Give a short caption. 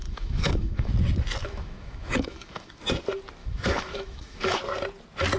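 Ice chisel chopping a fishing hole through thin new lake ice.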